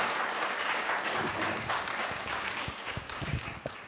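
Audience applauding a speaker, a dense patter of many hands clapping that dies away near the end.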